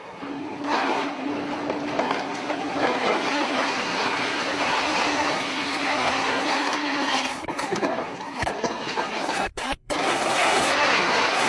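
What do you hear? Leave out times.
Demolition of a building by hydraulic excavators: a dense, loud rush of crumbling and falling concrete and debris.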